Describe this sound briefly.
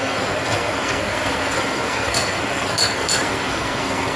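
Bosch electric hand mixer running steadily, its whisk beaters beating eggs in a glass bowl, with a sharp clink now and then as the beaters knock against the glass.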